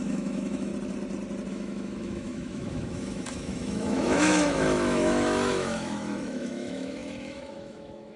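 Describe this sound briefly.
Ducati Panigale V4 R superbike's V4 engine idling with a few throttle blips.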